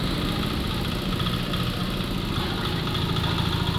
長濱村, Changbin Township - A small village in the morning
A small village in the morning, In the side of the road, Traffic Sound, Market, in the Motorcycle repair shop
Taitung County, Changbin Township, 9 October 2014